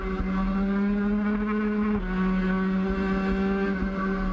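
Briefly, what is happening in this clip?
Onboard sound of a 50cc race motorcycle's engine running at high revs.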